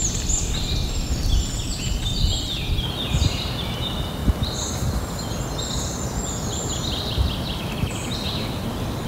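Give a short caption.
Small birds chirping and singing over a faint, steady outdoor background hiss.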